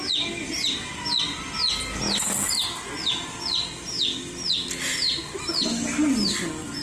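Chick peeping: a steady, even run of short high peeps, each falling in pitch, about two a second. A brief rattle comes about two seconds in.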